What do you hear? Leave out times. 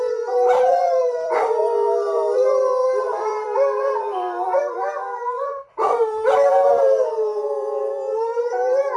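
Several Alaskan malamutes howling together in a chorus of long, overlapping, wavering howls.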